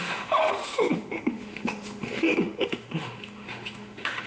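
Close-up eating sounds: a forkful of instant ramen noodles coated in crushed hot Cheetos slurped in and chewed, with wet mouth clicks. Short hummed vocal sounds come through the first three seconds, and the sound thins to quieter chewing clicks after that.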